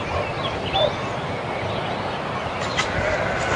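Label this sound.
ambience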